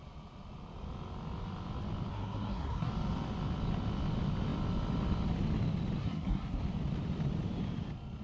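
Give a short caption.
Riding noise from a motor scooter under way.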